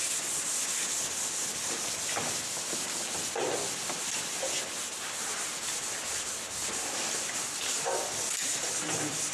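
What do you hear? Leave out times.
Chalk writing on a blackboard: a continuous scratchy rubbing of chalk strokes.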